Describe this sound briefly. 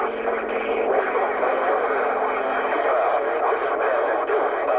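Cobra 148GTL CB radio's speaker on receive: a steady, loud wash of static with garbled, overlapping voices from distant skip stations, none of them readable.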